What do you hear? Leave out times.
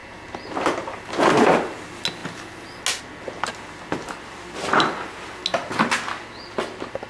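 Footsteps crunching over debris and going down stairs, in irregular steps and scrapes, with a few faint high squeaks between them.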